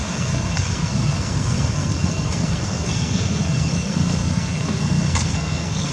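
Steady low rumble of a running engine, with a faint steady high whine above it.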